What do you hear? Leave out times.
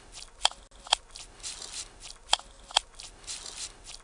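Metal spoon stirring a wet, sugary crushed-pineapple mixture in a wooden bowl.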